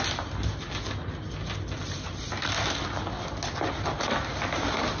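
A handful of soft rustles and light knocks from cross-stitch chart packets and kit bags being handled on a table, over a faint low hum.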